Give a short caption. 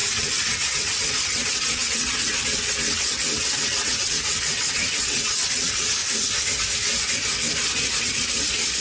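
A stick of charcoal scrubbed back and forth over drawing paper on an easel, laying a dark tone across the sheet.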